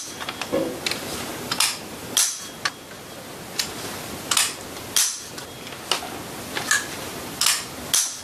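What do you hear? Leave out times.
Unloaded AR-15 being dry-fired again and again: a run of sharp mechanical clicks, some in close pairs, as the safety selector is flipped, the hammer falls on the trigger pull and the charging handle is pulled back to reset it.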